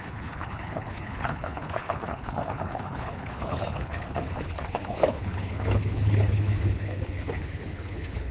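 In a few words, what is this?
diesel locomotive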